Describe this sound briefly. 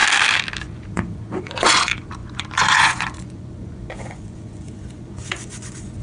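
Small plastic cosmetic containers and a plastic toy case being handled and opened: scattered clicks, clatters and rustling, in clusters.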